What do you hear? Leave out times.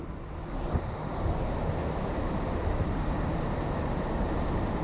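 Steady, loud rush of water pumped as a thin sheet up the ride surface of a WaveOz 360 sheet-wave surf machine, heard close to the water.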